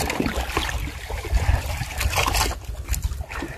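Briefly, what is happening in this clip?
Sea water lapping and splashing against the side of a small wooden boat, with wind on the microphone and a few light knocks.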